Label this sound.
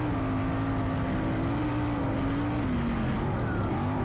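race car engine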